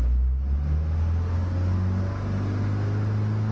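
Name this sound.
car engine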